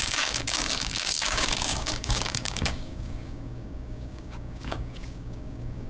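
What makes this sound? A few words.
card pack wrapper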